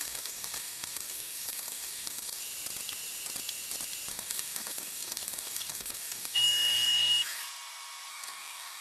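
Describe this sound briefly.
A run of short edited clips of steel-fabrication shop sounds.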